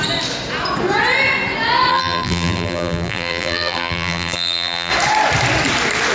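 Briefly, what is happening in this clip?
Volleyball rally in a gymnasium: a few sharp smacks of the ball being hit, among high-pitched shouts and calls from players and spectators.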